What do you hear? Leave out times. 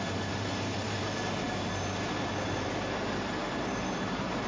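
Genbi Shinkansen, an E3-series bullet train, rolling slowly past along the platform as it pulls into the station and brakes, with a steady low hum under the rolling noise.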